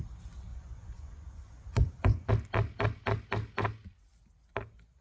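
Hammer driving nails into wood: a quick run of about eight strikes, about four a second, starting about one and a half seconds in, then a short pause and three more spaced strikes near the end.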